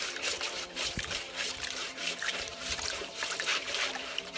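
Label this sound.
fish splashing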